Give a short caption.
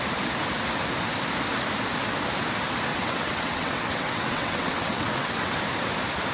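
A stream running, heard as a steady, even hiss of water with no changes.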